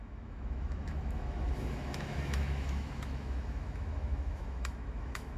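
Handling clicks from a laptop's thin metal SSD shield being pressed, pried and lifted by hand: a handful of sharp light clicks and ticks, the loudest a little after four and a half seconds in, over a steady low rumble.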